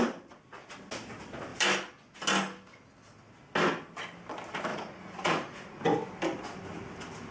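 Handling noise: several sharp knocks and clacks at irregular intervals, as a plastic battery disconnect switch and its small hardware packets are picked up and set down on a car's sheet-metal cowl.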